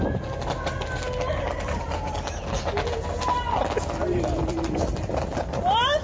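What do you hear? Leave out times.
Steady low rumble on a ferry's open deck, with wind on the microphone and faint voices over it.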